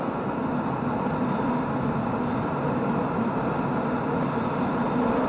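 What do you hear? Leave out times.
Yamaha Jupiter MX 135 motorcycle underway at a steady cruise: loud, steady rush of wind over the handlebar-mounted camera microphone mixed with the engine's running note.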